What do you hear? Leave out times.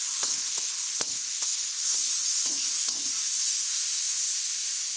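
Chicken stir-frying in a very hot round-bottom wok, the oil sizzling loudly and steadily. Now and then the metal spatula scrapes or knocks against the wok as the food is tossed.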